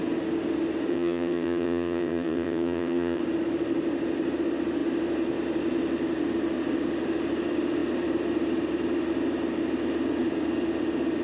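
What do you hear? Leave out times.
Scrapyard material handler running, a steady engine and hydraulic hum that slowly grows louder as it swings its lifting magnet over the truck.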